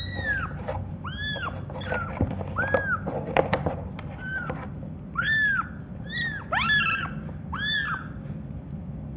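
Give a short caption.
Young kittens meowing over and over in high, thin calls that rise and fall in pitch.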